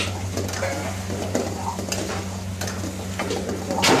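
Food sizzling in a hot pan while a metal utensil stirs and scrapes it in quick repeated strokes, over a steady low hum. The sizzle and stirring grow louder near the end.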